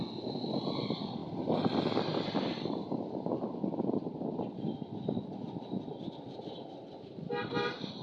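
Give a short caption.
Street traffic heard from a moving two-wheeler: steady engine and road rumble with wind on the microphone.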